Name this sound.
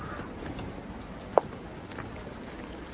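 footsteps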